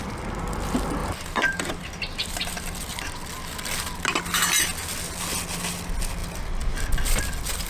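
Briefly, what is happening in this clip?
A metal spoon stirring and scraping in a stainless steel mixing bowl.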